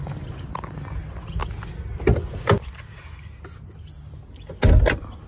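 Car door being opened and handled: two sharp clicks about two and a half seconds in, then a louder pair of knocks a couple of seconds later and a smaller one after that, over a low steady background rumble.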